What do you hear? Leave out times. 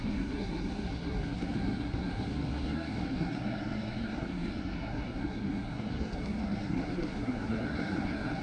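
Railway diesel engine running steadily.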